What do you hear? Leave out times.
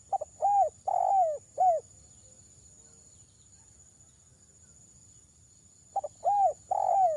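Spotted dove cooing.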